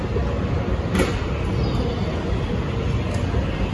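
Steady low rumble of a Schindler 9500AE inclined moving walkway running, with one short sharp click about a second in.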